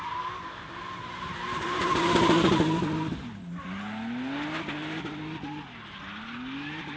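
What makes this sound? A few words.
drift car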